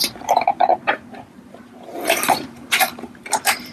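Paper release backing being peeled off a fusible-web-backed fabric piece: faint crinkling and crackling in short, irregular bursts, with small clicks. The bursts come in two clusters, one in the first second and another in the second half.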